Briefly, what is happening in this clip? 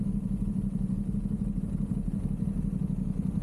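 Aprilia RS660's parallel-twin engine through a Mivv Delta Race exhaust, heard from on the bike while riding.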